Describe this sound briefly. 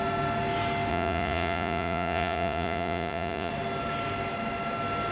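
Running plastics strand pelletizing line producing micro pellets: a steady loud machinery drone with a low hum and several steady whining tones, the extruder, strand pelletizer and blowers all running together.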